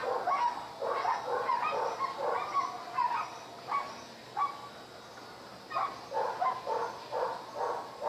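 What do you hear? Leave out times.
An animal calling over and over in quick runs of short calls.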